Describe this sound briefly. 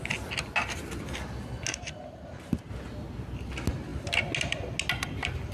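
Irregular light metal clicks and taps from hand tools working at an engine's timing chain and its newly fitted tensioner, as the tensioner is being unlocked.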